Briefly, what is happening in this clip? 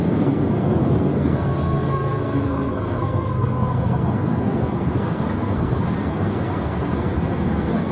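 Freight cars rolling steadily past: a continuous rumble of steel wheels on rail, with rhythmic clacking over rail joints.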